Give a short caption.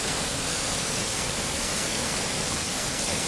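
A waterfall in heavy flood, with a large volume of water pouring over rocks and churning through a rocky gorge. It makes a loud, steady, unbroken rush.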